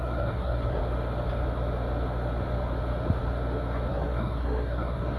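Steady low hum with an even hiss from running aquarium equipment, with one faint click about three seconds in.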